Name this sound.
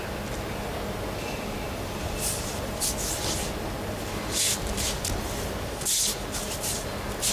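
feet on mat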